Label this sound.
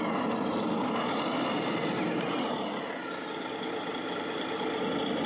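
RC truck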